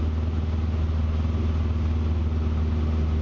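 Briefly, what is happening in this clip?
Cessna 150's four-cylinder Continental O-200 engine and propeller droning steadily in flight, heard inside the small cabin.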